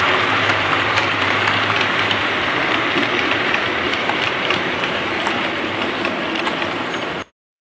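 Model trains running on a layout's track: a steady whirring rattle of wheels and motors with scattered light clicks, cutting off suddenly near the end.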